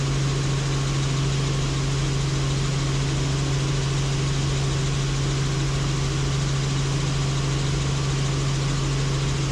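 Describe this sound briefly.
Helicopter in flight, heard from on board: a loud, steady drone with a strong low hum and a few fainter higher tones that do not change.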